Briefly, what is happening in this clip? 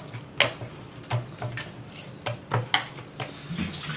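Hand kneading and pressing a soft minced chicken-and-bread mixture on a wooden chopping board: irregular soft slaps and taps, over a low steady hum.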